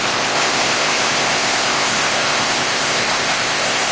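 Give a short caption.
Creek water rushing down a cascading waterfall.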